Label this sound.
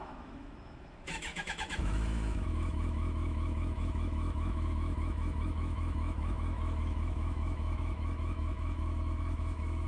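motorcycle engine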